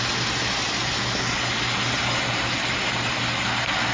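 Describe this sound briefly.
Jeep Wrangler JK Rubicon's engine idling steadily.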